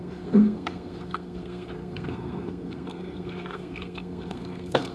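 Close-miked chewing of crunchy taco and tortilla-chip food: crunches and wet mouth clicks over a steady low hum, with one brief louder sound about half a second in.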